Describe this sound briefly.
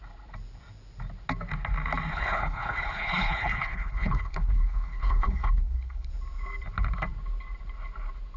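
Handling noise on a bow-mounted camera as the bow is raised and drawn: rustling and rubbing with a low rumble, and several sharp clicks and knocks.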